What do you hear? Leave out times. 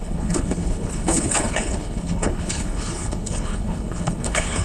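Stainless-steel spoon and plates clinking now and then during a meal eaten by hand.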